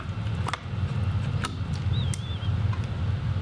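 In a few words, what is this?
screwdriver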